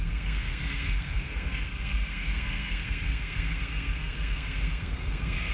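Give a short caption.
Snowmobile engine running steadily while the sled cruises along a groomed trail, with a strong low rumble of wind on the microphone.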